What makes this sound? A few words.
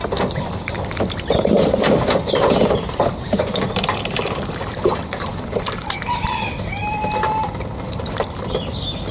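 running water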